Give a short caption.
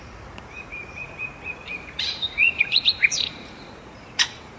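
Songbird singing.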